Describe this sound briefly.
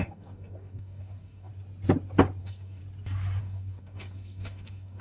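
A few sharp knocks and clatters of household things being handled and set down.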